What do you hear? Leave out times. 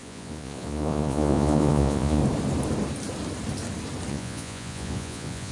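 Recorded rain-and-thunder effect.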